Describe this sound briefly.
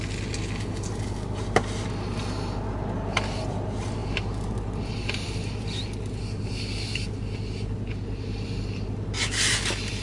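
A man chewing a mouthful of sub sandwich with crisp lettuce.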